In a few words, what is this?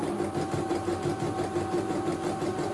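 embroidery machine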